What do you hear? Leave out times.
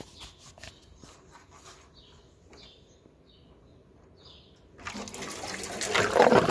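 Water rushing and draining through a homemade toilet-flushing rig of plastic pipes, in uneven surges.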